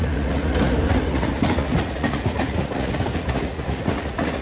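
A moving passenger train running over the track: a steady low rumble with irregular clicks and clacks as the wheels cross rail joints and points.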